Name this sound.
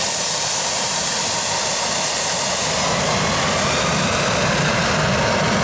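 jet engine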